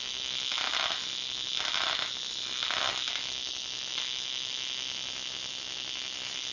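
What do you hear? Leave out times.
TIG welding arc from a TIG AC/DC 220P welder on an aluminium air-conditioning tube: a loud, steady, high-pitched electric buzz.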